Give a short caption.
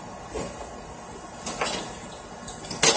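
Clear plastic wrapping crinkling and rustling in irregular bursts as hands pull at a tape-bound package, with a few sharper crackles.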